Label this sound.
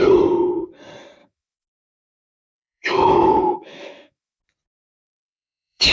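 breathing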